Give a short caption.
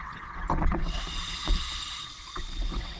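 Scuba diver breathing underwater through a regulator.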